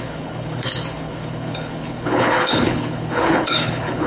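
A utensil stirring chopped cooked chicken and seasonings in a glass mixing bowl. Soft scraping is broken by three sharp clinks of the utensil against the glass, each ringing briefly: one about a second in and two more near the end.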